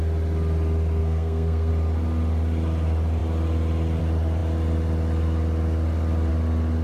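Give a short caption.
A single-engine Cessna's piston engine and propeller running steadily at takeoff power, heard from inside the cabin through the takeoff roll and climb-out.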